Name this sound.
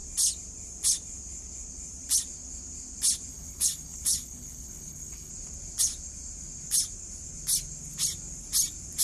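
nestling birds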